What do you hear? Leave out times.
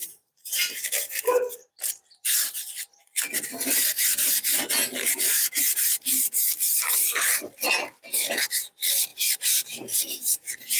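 Hand-sanding a rusty steel car suspension coil spring: fast, repeated scraping strokes of an abrasive along the coils, stripping rust and old paint for repainting.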